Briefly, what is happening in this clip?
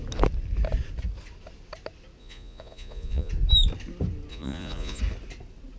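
Irregular knocks, clicks and rustling from someone moving around and climbing onto a fibreglass sailboat on stands, with low bumps from handling the camera.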